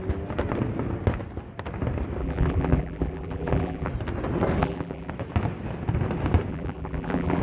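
Aerial fireworks display: shells bursting overhead in a dense, irregular run of bangs and crackles over a continuous low rumble.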